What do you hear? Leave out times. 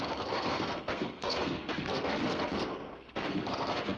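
Small-arms battle fire: rapid bursts of automatic fire mixed with single rifle shots, almost continuous.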